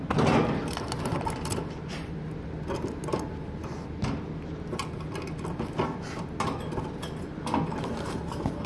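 Irregular sharp clicks and taps close to the microphone, the loudest about half a second in, spaced unevenly through the whole stretch.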